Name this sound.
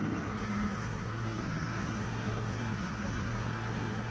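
bus engine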